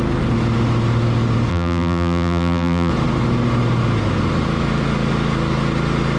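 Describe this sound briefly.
Cub Cadet XT1 ST54 riding lawn mower running steadily while mowing tall, thick grass and weeds.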